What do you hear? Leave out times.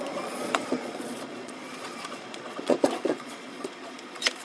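Handling noise: scattered light clicks, taps and scrapes of hands on a 3D printer's plastic casing and PTFE tubing.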